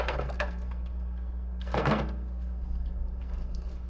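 Plastic Nerf blasters rattling and knocking as they are pulled out of a microwave oven and handled. There are bursts of this near the start and about two seconds in, over a steady low hum.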